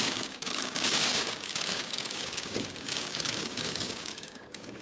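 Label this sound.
paper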